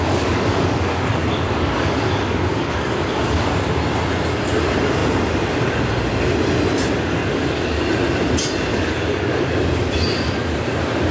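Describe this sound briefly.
Double-stack intermodal container train rolling past: a steady rumble and clatter of steel wheels on rail from the well cars, with a few brief high squeals from the wheels.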